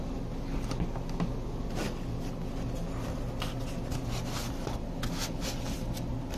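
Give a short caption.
Handling noise from packaging being moved about: scattered rustles and light clicks of the scanner's case and the corrugated plastic sleeves of its box.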